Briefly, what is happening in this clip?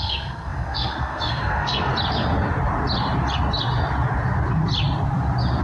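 Songbirds chirping.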